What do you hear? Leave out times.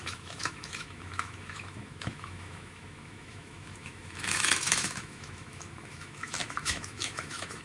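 Pembroke Welsh corgi biting and chewing a raw head of cabbage: crisp crunching and tearing of the leaves in irregular bursts, with a few louder spells of crunching.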